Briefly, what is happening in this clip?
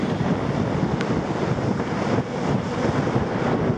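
Steady wind noise on the microphone over constant road noise, with a faint steady hum underneath, from riding a bicycle.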